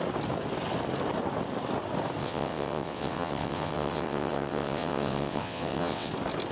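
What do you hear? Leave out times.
Mini bike's small engine running steadily under throttle while the bike is ridden over a grass trail.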